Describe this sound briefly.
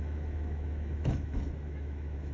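A car's engine and tyre noise heard from inside while driving: a steady low rumble with faint engine tones that shift in pitch.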